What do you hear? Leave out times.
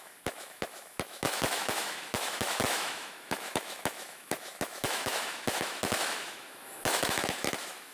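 A 49-shot firework cake firing: rapid sharp bangs one after another, with the crackle of bursting gold glitter stars.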